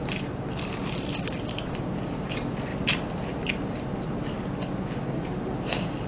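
Crisp crunching and crackling of fried chicken being bitten and chewed close to the microphone, in scattered snaps with a dense run about a second in and another near the end.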